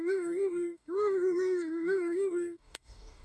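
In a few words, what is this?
hand clap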